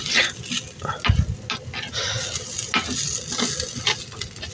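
Rice frying on a hot pan with a faint sizzle, and a few sharp scrapes and taps of a spatula stirring it.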